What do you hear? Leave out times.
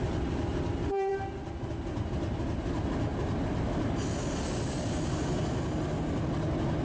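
Railway coaches rolling past close by with wheel clatter.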